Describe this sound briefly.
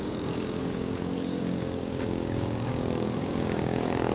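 6.5 hp clone engine, a single-cylinder four-stroke, running hard on a mini power boat, growing steadily louder as the boat comes close.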